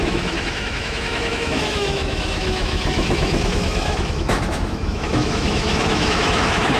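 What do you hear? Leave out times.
Circular sawmill belt-driven by a steam traction engine, running, over the engine's steady rhythmic exhaust beat.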